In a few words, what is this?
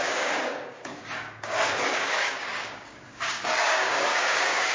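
putty knife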